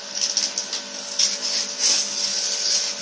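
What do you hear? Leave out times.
Eating sounds: paper-wrapped chicken-egg rolls being bitten and chewed, with the paper wrapping rustling in the hands.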